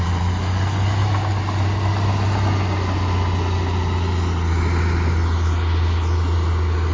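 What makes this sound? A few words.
bulldozer engine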